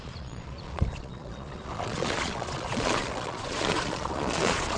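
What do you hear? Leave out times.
Wind buffeting the microphone over moving creek water.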